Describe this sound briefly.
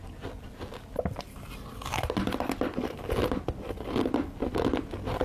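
A person biting and chewing frost-covered freezer ice.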